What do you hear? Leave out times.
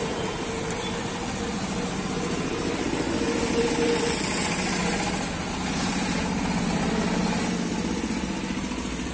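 Street traffic: motor vehicle engines running close by, a continuous din that swells and eases as vehicles move.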